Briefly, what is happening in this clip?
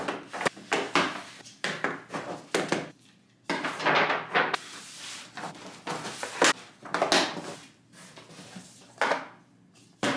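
Stiff paper shopping bags rustling and crinkling as they are lifted and emptied, with irregular knocks of cardboard gift boxes being set down on a table.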